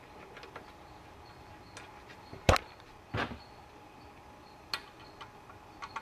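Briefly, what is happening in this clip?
Scattered small metal clicks and taps of a bolt and hex key being handled against the steel plate of a valve spring compressor on a Cummins 12-valve cylinder head.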